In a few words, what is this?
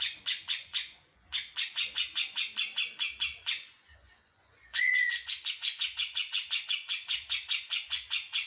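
bulbul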